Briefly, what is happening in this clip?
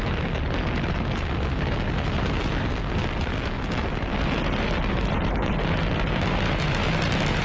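Rocket engine exhaust during launch: a loud, steady rumble, heaviest in the low end.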